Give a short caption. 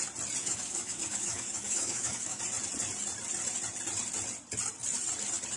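Wire balloon whisk beating eggs, sugar and orange juice by hand in a glass bowl: a fast, continuous rattle and swish of the wires against the glass.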